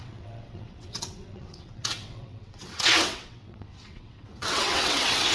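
Adhesive tape being pulled off the roll: a few short rasping rips, then one long, loud pull lasting a little over a second near the end.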